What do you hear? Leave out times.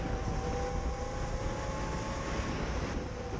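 Homemade electric motor of a converted Yamaha R1 racing motorcycle at track speed: a whine that slides down and back up in pitch as the bike slows and accelerates through corners, over heavy wind rush.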